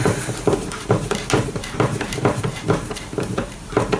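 Hand screwdriver turning a small screw into a plywood frame, a run of faint small clicks and creaks, about three or four a second, as the screw is tightened.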